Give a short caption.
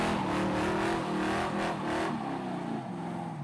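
An engine held at high revs during a burnout.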